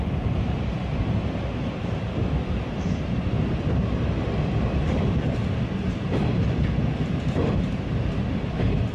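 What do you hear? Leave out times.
A passenger train running, heard from inside the carriage: a steady low rumble with wheels clacking now and then over the rail joints.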